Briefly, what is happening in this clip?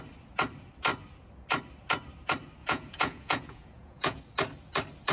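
Hammer blows ringing on a metal pipe used as a driver, knocking a new lower ball joint down into the control arm.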